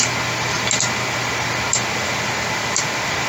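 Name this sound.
computer clicks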